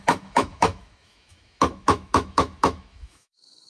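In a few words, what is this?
chopping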